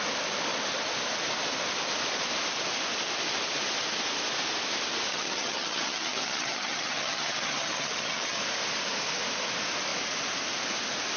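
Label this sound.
river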